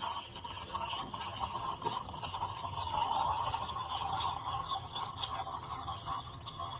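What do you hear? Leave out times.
Milesto Elaine M3 (EM19-M3) dual-boiler espresso machine's steam wand steaming milk in a pitcher.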